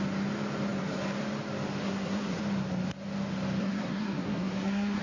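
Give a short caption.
Nissan Patrol 4x4 engine working hard under load off-road.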